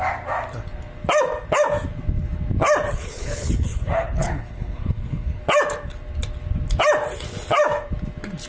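A dog barking in short, fairly high barks, about nine of them, several coming in pairs half a second apart.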